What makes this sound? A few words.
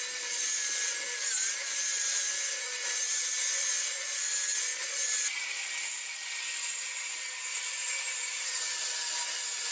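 angle grinder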